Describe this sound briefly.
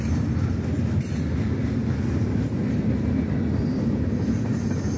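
Mixed freight train of tank cars, covered hoppers and gondolas rolling past at speed: a loud, steady rumble of steel wheels on rail, with a brief high hiss now and then.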